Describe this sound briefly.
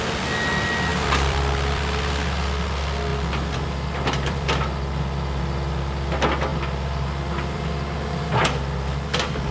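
Kubota KX080-3 excavator's diesel engine running steadily as the boom, bucket and tracks work, with scattered metal clanks.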